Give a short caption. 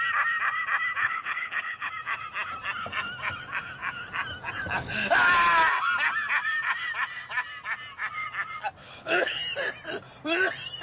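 A man laughing hysterically.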